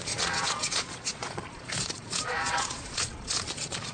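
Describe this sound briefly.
Metal fish scaler raking scales off a parrot fish on a wooden cutting board: quick repeated scraping strokes.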